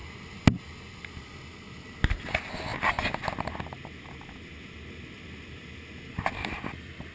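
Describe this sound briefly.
Steady rush of air over the sailplane's canopy in gliding flight.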